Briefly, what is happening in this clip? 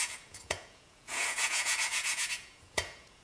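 Valve being hand-lapped into its seat in a Kawasaki KZ650 cylinder head: a gritty rasp of the valve face grinding on the seat through lapping compound as the suction-cup lapping stick is spun back and forth between the palms. Three spells of rapid strokes, each gap ending with a sharp tap as the valve is lifted and dropped back onto its seat.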